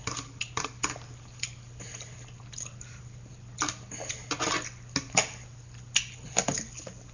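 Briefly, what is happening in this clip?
Eating sounds: scattered small clicks and chewing over a steady low hum.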